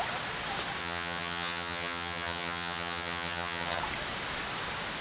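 Steady outdoor hiss with a few faint, short bird chirps scattered through it.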